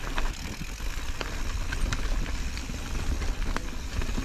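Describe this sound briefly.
Specialized Status 140 mountain bike ridden along a dirt trail: a continuous noisy rush with a heavy low rumble and many small clicks and rattles.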